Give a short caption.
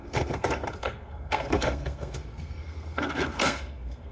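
A hand handling the hard plastic casing of a Dell C1760nw colour laser printer, making irregular sharp clicks and knocks.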